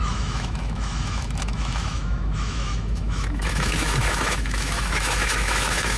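Plastic zip-lock bag rustling and crackling as pieces of fish are shaken around in crumb coating, soft at first and much louder from about three and a half seconds in when the bag is shaken hard.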